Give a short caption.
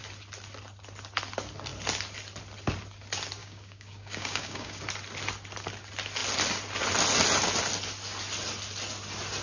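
Gift packaging being handled and unwrapped, crinkling and rustling.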